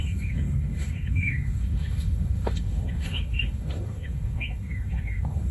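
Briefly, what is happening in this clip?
Small birds chirping: many short, separate high calls scattered throughout, over a steady low rumble.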